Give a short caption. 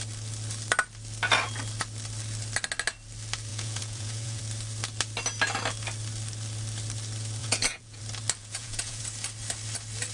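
Diced roast duck sizzling in hot oil in a steel wok, stir-fried with a spatula that scrapes and clicks against the metal.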